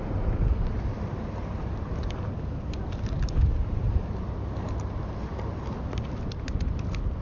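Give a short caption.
Wind noise on the microphone with small handling clicks.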